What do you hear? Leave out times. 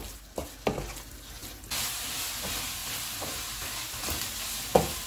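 Wooden spatula stirring and scraping scrambled eggs around a nonstick pan, with a few sharp knocks of the spatula against the pan.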